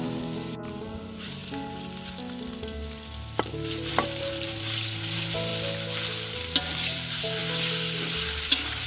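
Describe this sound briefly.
Minced garlic and minced pork sizzling in hot oil in a steel wok, with a spatula scraping and clacking against the metal as the meat is stirred.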